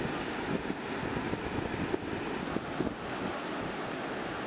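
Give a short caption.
Ocean surf breaking in a continuous rush, with wind buffeting the microphone.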